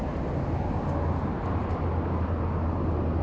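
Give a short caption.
Steady roadside traffic noise, a continuous rushing, with motor vehicles swelling past and fading several times.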